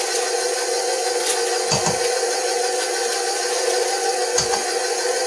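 KitchenAid Professional 5 Plus stand mixer running at low speed with its wire whisk attachment, beating dough in a steel bowl: a steady motor hum. A few short, light knocks come through it, near the middle and near the end.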